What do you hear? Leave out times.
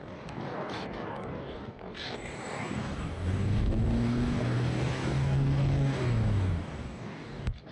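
Airflow rushing over the onboard camera microphone of a Parkzone Radian electric glider in flight, swelling and easing.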